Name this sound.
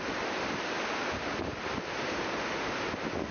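surf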